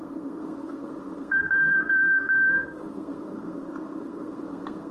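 Morse code practice tone from a 1959 vinyl code-course record, played through a toy record player. One high, steady beep keyed as a short element and three long ones (dit-dah-dah-dah), the letter J, sounding for about a second and a half in the middle.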